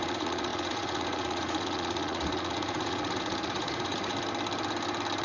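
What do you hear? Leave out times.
Film projector running.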